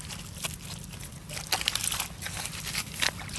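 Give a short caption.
Wet mud squelching and shallow water sloshing as hands and bare feet work through a muddy pond bed, with scattered sharp clicks and knocks over a steady low rumble.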